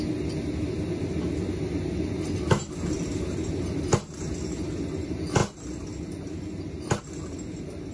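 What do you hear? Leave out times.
Homemade Beam-style power hammer's 53 lb ram, raised and dropped under gravity, striking a glowing 1.25-inch cube of 4140 steel on the lower die.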